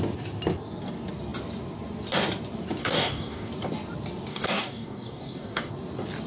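Metal kitchen utensils clicking and clinking against a ceramic pot as hard-boiled eggs are cut with an egg cutter and worked with a fork. Several sharp clicks, three of them loud, between about two and five seconds in.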